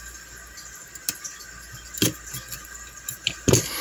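A few small clicks and taps from hand tools working a component pin out of a perforated circuit board, spaced irregularly, with one much sharper click near the end.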